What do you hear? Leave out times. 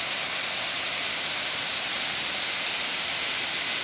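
Waterfall pouring over a rock ledge into a pool: a steady rushing hiss of falling water.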